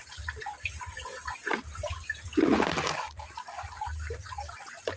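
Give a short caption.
Steady gurgling and trickling of a shallow flowing stream, with many small splashes and drips.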